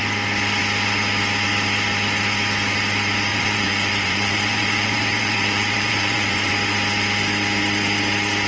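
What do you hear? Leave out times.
Homemade tuna-can centrifuge filter for waste oil spinning at about 6500 rpm in a bucket, its drive running with a loud, steady hum and whine.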